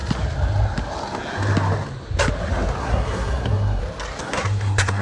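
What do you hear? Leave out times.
Skateboard wheels rolling on a concrete pool bowl. A steady low rumble swells and eases as the rider carves past, with scattered sharp clacks throughout.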